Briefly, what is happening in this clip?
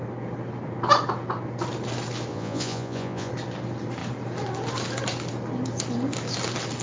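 Silkie bantam chickens scratching and pecking in wood-shaving bedding and leafy greens: scattered rustles and light clicks over a steady low hum.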